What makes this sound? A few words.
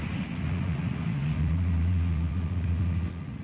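rumble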